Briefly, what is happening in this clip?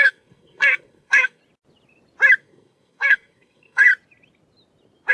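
Pied avocet calling.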